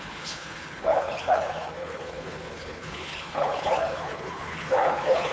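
Dogs barking in short pairs of barks, three bouts about a second or two apart, over a steady low background hum.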